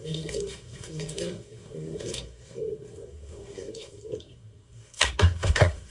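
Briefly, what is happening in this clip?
Wet laundry being handled by hand in a basin of water in a bathtub: cloth sloshing and splashing.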